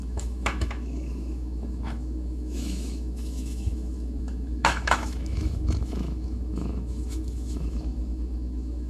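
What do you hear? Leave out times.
A domestic cat purring steadily, close to the microphone.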